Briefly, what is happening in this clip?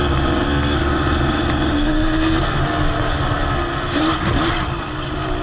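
Dirt bike engine running under load on rough single track, its revs rising and falling as the rider works the throttle, with a few sharp knocks.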